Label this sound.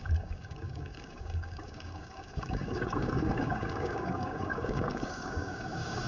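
scuba regulator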